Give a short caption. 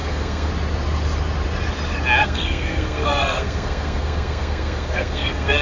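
Steady low drone of a truck's engine inside the cab, under a man talking.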